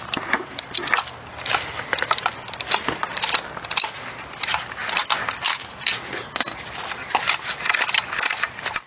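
Irregular metallic clicks and clinks of hand tools and small engine parts being handled, some with a short high ring.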